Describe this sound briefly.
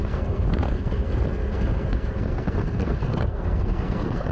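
Outboard-powered speedboat running at high speed: a steady engine drone under wind buffeting the microphone and rushing water, with a few thumps as the hull hits the chop.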